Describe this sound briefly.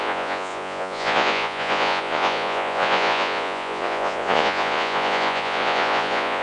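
Automatic gunfire crackling in repeated bursts.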